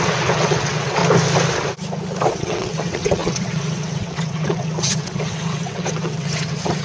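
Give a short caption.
Water lapping and splashing against a small boat's hull, with a steady low wind rumble on the microphone.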